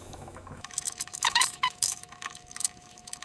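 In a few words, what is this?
hex key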